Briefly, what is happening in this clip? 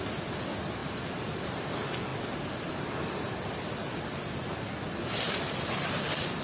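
Steady riverside ambience: insects droning on one high, unchanging pitch over an even hiss.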